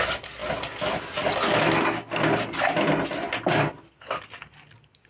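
Silicone spatula stirring and scraping a thickening milk-and-sugar mixture around a nonstick pan: soft, irregular swishing and scraping with an occasional click. It stops about three and a half seconds in.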